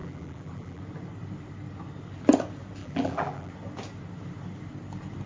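A single sharp knock about two and a half seconds in, then a short clatter, from kitchen utensils or containers handled off to the side, over a faint steady low hum.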